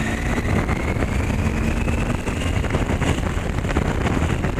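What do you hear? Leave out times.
Motorcycle engine under way on a cobbled mountain road, its pitch rising and falling slowly several times as the throttle is opened and closed through the bends, over a steady rush of road noise from the cobblestones.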